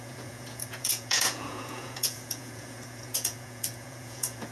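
Scattered light clicks and taps, the loudest about one and a half seconds in, from a single-edge razor blade cutting splicing tape and being set down on a wooden desk during quarter-inch tape splicing. A faint steady hum runs underneath.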